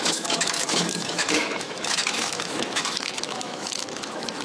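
Plastic snack packaging crinkling and rustling as it is pulled out through a vending machine's delivery flap and handled, a dense run of irregular crackles.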